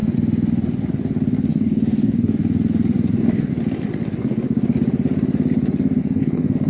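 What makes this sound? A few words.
small engine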